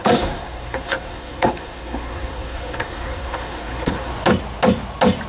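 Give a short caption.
Hammer driving hanger nails through a metal joist hanger into a wooden beam. Three sharp blows, a couple of light taps.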